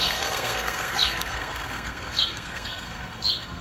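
A bird chirping repeatedly, short high chirps about once a second, over a steady background rumble.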